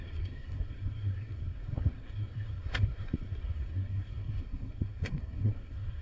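Underwater sound on a reef: a steady low rumble with scattered sharp clicks, the loudest about three and five seconds in.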